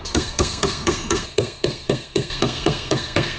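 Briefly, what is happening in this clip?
Hand tool working the nuts and screws on a Harley-Davidson WLA gearbox casing.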